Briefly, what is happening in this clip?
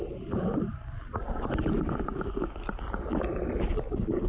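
Wind buffeting the microphone.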